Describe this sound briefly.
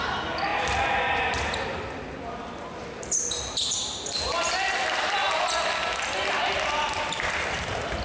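Basketball bouncing on a hardwood gym floor during play, with players' voices calling out throughout.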